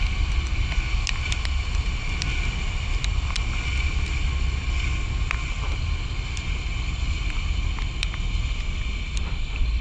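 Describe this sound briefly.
Zip line trolley pulleys running along the steel cable: a steady high whir, with wind rumbling on the microphone and scattered sharp clicks.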